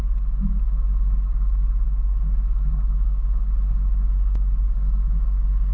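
A RIB's engine running steadily as the boat travels across the sea, heard as a constant low rumble and drone. There is one brief click about two-thirds of the way through.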